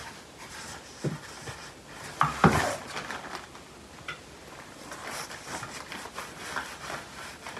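Soft rustling and handling of a polyester graduation gown and its cap on a hanger, with a louder bump and rustle about two and a half seconds in.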